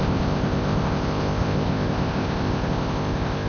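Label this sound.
helicopter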